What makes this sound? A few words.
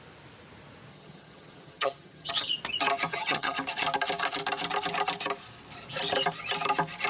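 bamboo sawing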